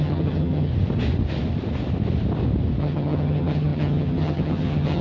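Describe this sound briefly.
Express train running across a steel truss rail bridge, heard from an open carriage window.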